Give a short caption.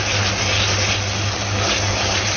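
Onion, ginger-garlic paste and tomato purée sizzling in oil in a kadhai as a wooden spatula stirs the masala.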